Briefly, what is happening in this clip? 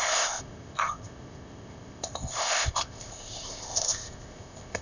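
Mostly quiet room with faint handling noise from a laptop being turned and moved.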